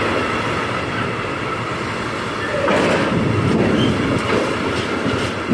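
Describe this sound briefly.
A LOCON diesel-hydraulic locomotive approaches and passes close by.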